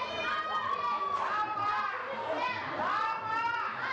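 Ringside crowd shouting: several voices yelling loudly over one another, with no pause.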